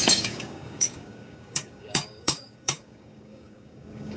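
Hammer striking the steel motorcycle swing arm held in a vise: about seven sharp metallic blows at an uneven pace, each ringing briefly, with a pause before the last one near the end.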